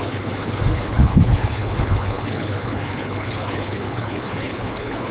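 Steady high-pitched chirring drone over a low hum, with a few dull low bumps about a second in.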